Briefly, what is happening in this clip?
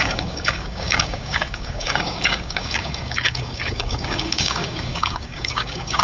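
Pigs eating grain feed off the ground: rapid crunching and chewing.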